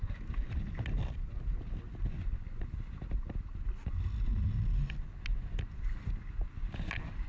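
Wind rumbling on a camera microphone in a drift boat, with scattered small knocks and two sharper ones, about half a second in and a louder one near the end.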